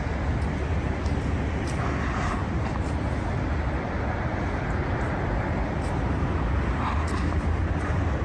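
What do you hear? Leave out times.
Steady low rumble of city traffic.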